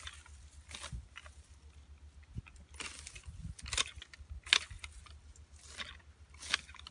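Hand sickle slicing through weeds and grass at ground level: a string of short, crisp cutting swishes at irregular intervals, with stems and leaves rustling.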